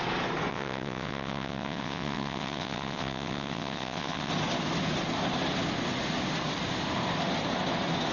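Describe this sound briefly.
Concrete batching plant machinery running.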